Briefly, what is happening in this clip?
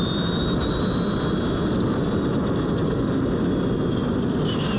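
Onboard sound of an Arrma Limitless RC speed-run car at high speed: a steady rush of wind and tyre noise over the asphalt.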